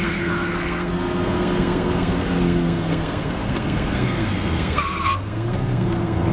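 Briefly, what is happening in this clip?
Mk1 VW Golf Cabriolet's 1.8-litre four-cylinder engine heard from inside the cabin at speed on a wet track, over road noise.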